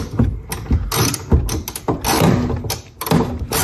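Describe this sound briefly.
Hand tools working on a car's rear suspension: a socket ratchet clicking, with irregular sharp metal knocks and clunks.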